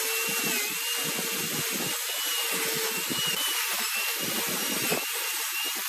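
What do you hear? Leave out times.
Angle grinder with a toothed disc cutting into wood spinning on a lathe: a steady high hiss of cutting over the grinder's high motor whine, which wavers up and down in pitch as the disc bites.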